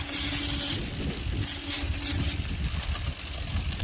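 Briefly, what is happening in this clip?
Mountain bike riding over a rough dirt track: tyre and frame noise under a heavy rumble of wind on the handlebar camera's microphone.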